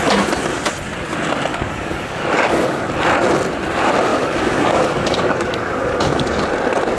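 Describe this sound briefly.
Skateboard wheels rolling over rough concrete: a steady, gritty rumble with a few sharp clicks along the way.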